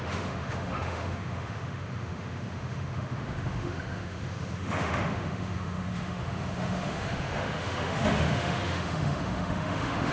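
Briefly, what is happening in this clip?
Diesel demolition excavator running hard as it pulls apart a steel-framed building.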